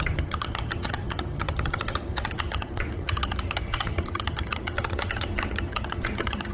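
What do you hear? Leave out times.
Fast, continuous typing on a Noir OLV75 mechanical keyboard with stock pre-lubed JWK Ultimate Black linear switches, PBT double-shot keycaps and Krytox 205G0-lubed plate-mount stabilisers.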